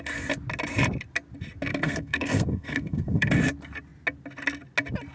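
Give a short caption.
Scattered clicks and knocks of wooden clamp pieces and screws being handled and lifted off a plywood router jig, with no power tool running.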